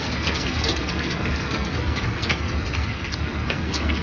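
Heavy supercell rain pelting a wooden deck and dock: a steady hiss dotted with many sharp ticks of drops striking, over a steady low rumble of storm wind.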